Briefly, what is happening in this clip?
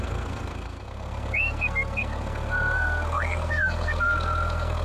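A small engine running steadily at idle, with short bird chirps over it.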